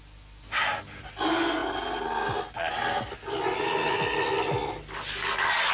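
Tiger roaring, starting about half a second in and loudest near the end.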